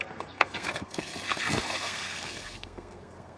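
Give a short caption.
Water dumped out of a plastic bucket onto snow.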